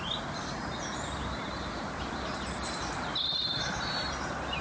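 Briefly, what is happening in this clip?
Evening chorus of songbirds.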